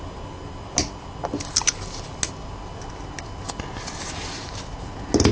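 Needle-nose pliers and the small steel parts of a SIG P320 fire control unit clicking as the trigger bar spring is unhooked. There are a few sharp clicks, the loudest about a second in, and a quick cluster near the end.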